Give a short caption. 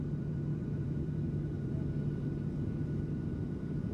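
Boeing 737-700's CFM56-7B jet engines at idle before takeoff, heard inside the cabin as a steady drone with a low hum and a faint, even high whine.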